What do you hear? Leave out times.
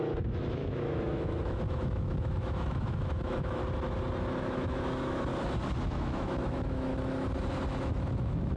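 Subaru WRX STI's turbocharged flat-four engine running at a steady engine speed.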